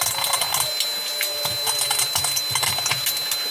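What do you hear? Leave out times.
Ceiling light fixture being fitted to the ceiling by hand: irregular light clicks and metallic rattles from its metal frame, fastening hardware and glass bowl knocking together as it is turned and pushed into place.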